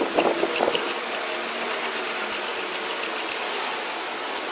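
Socket ratchet clicking in a fast, even run, about seven clicks a second, as an old spark plug is unscrewed from a Ford 2.5 L four-cylinder engine; the clicks fade out near the end.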